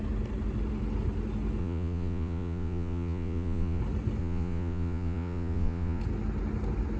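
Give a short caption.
Engines of a column of fire engines and an ambulance idling, a steady low hum.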